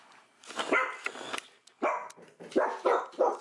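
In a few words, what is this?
dog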